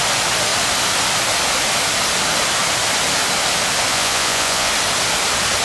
撒固兒瀑布, Hualien City - waterfall
waterfall
Zoom H2n MS+XY +Spatial Audio
Hualien City, Hualien County, Taiwan, 14 December 2016, 09:10